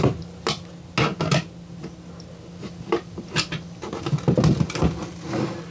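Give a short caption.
A screwdriver backing out the mounting screws of a solar charge controller and the unit being worked loose from the wall.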